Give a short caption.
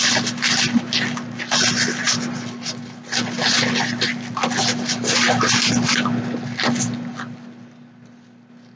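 Paper napkin crinkling and rustling in irregular bursts as it is held and rubbed against the mouth.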